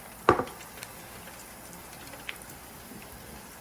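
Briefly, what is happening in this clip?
Potatoes deep-frying in the basket of an electric deep fryer: the hot oil bubbles with a steady fizz of small crackles and ticks.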